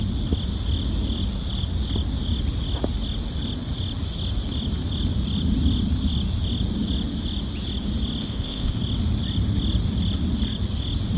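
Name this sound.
cicada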